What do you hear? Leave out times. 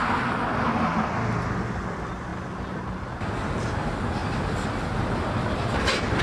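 Road traffic passing close by on a multi-lane highway: steady tyre and engine noise from cars and trucks.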